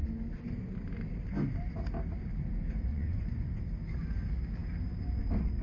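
Toronto streetcar moving slowly: a steady low rumble with a faint high whine and a few light knocks.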